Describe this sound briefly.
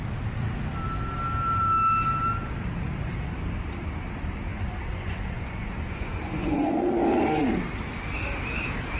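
Heavy truck's engine running close by amid road traffic.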